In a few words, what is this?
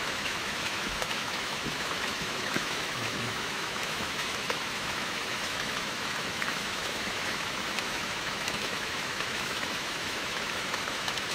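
background hiss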